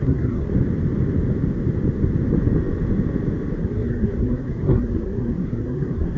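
Wind from the paraglider's airspeed rushing over the camera's microphone in flight, a steady, low buffeting rumble. There is a brief faint click about four and a half seconds in.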